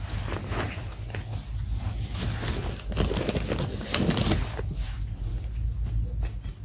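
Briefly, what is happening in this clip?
Gloved hands working potting soil around a petunia in a plastic pot: faint rustling and crumbling of soil and leaves.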